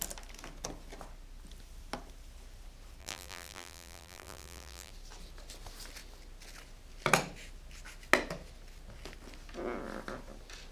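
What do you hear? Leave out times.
Handling of a hard plastic carrying case: light clicks and taps.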